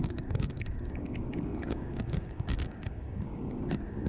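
Fixed-gear bicycle rolling along a paved street: a steady low rumble with frequent sharp rattles and clicks throughout.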